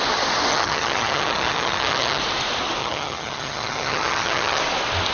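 Small waves breaking and washing up a sandy beach: a steady rush of surf.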